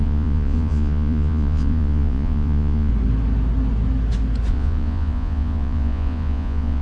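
Steady low hum and rumble of background machinery, with a few faint clicks and taps from handling the phone being used as a camera.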